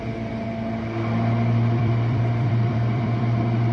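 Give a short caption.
Jenn-Air dishwasher running its rinse-only cycle.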